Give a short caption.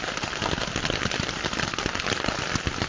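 Crickets chirping.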